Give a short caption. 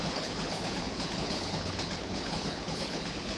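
A train running through the station, its wheels clattering over the rail joints.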